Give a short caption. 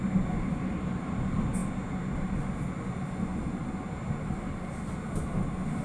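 Interior cabin noise of an Astra tram in motion: a steady low rumble with a faint steady high tone above it.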